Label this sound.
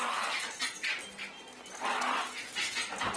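dog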